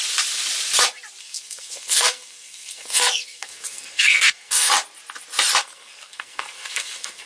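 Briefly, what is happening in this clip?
Wood pieces being handled and set down on a wooden workbench.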